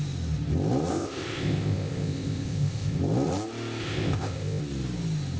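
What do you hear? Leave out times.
Nissan 370Z's 3.7-litre V6 running through a newly fitted Flashark catback exhaust, revved again and again in short blips whose pitch rises and falls back, with spells of steady idle between the groups of revs.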